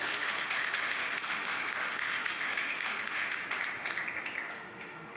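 Audience applauding. The clapping starts suddenly, holds steady for about four seconds, then dies away.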